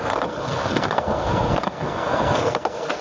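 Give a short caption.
Skateboard wheels rolling steadily over concrete, with several sharp clacks of the board through the run.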